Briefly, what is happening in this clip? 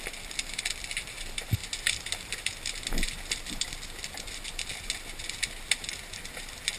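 Underwater ambience picked up through a camera housing on a rocky seabed: a steady crackle of many sharp clicks, with a few dull low thumps.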